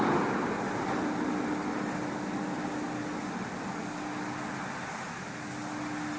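Moscow metro train of the 81-765 'Moskva' type running, a steady rumble that slowly quietens. A single knock comes just after the start, and a steady electric hum drops out and returns a few times.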